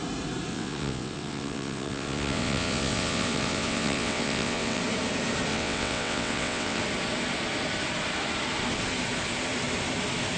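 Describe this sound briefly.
BR Standard Class 5 steam locomotive on the move, heard from the cab: a steady rumble and rail noise.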